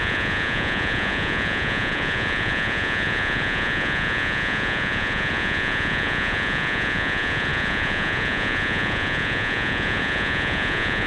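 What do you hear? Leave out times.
Loud, steady hiss that never changes in level or pitch, strongest in one narrow high band; no engine note, gear change or separate event stands out.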